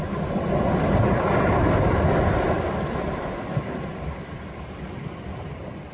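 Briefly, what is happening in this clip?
Sea waves breaking against shore rocks and washing back, a rushing surf that swells and ebbs.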